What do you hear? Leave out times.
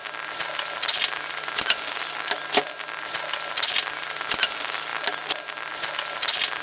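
A small motor driving a wooden stick-built drawing machine: a steady low hum with light clicks and ticks from the moving linkage and pencil arm.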